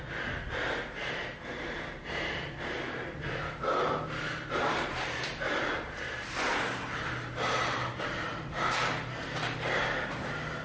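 A man breathing hard and fast through his nose and mouth, winded from sets of burpees: loud breaths at a little over one a second.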